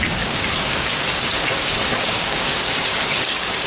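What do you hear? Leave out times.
Steady rain falling in a thunderstorm: an even hiss with faint scattered drop ticks.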